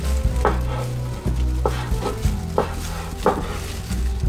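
Chef's knife cutting through a sushi roll and knocking on a wooden cutting board: several sharp knocks, roughly one a second.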